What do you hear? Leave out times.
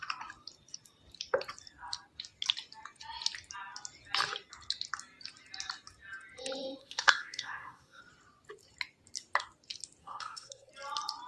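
Raw chicken pieces being mixed by hand in a thick, wet garlic-yogurt marinade in a glass bowl. There are irregular squelches and sharp little clicks against the glass, with no steady rhythm.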